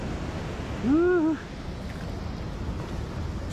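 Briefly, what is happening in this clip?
Surf washing over coastal rocks with wind on the microphone, a steady rushing noise.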